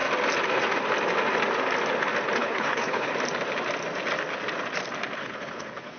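Steady rushing, crackling scrape of a boat hull being towed over the ground behind a truck, fading away over the last couple of seconds.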